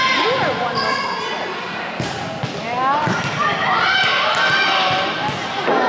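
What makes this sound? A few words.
volleyball practice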